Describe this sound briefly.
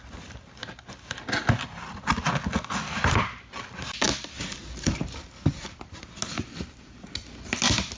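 A toy's cardboard box being opened by hand: tearing and crinkling of the packaging, with irregular clicks and scrapes as cardboard and plastic are handled.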